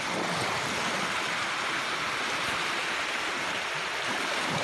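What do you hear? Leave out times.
Small waves breaking and washing up a pebble shore.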